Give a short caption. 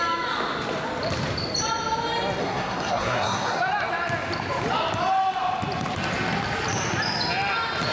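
Basketball being dribbled on a hardwood gym floor during a youth game, with sneakers squeaking and players and onlookers calling out, all echoing in the large gym.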